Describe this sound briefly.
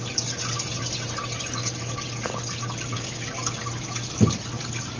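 Aquarium filter running: water steadily trickling and splashing over a low, steady hum.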